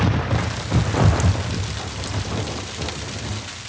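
A thunderclap's low rumble rolling and fading away over heavy rain, which keeps on as a steady hiss.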